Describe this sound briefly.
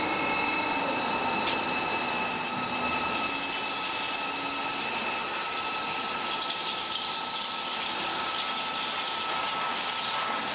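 CNC drilling center's spindle driving a 24 mm carbide drill with oil fed through the tool into a stack of four plates. It makes a steady high-pitched whine over cutting noise.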